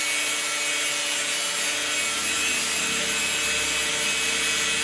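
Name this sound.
angle grinder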